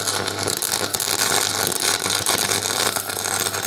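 MIG welding arc crackling steadily as a bead is laid with a Clarke MIG welder, over a low steady hum.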